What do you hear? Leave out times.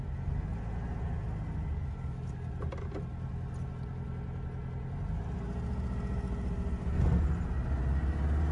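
Classic VW Beetle's air-cooled flat-four engine running while driving, heard from inside the cabin.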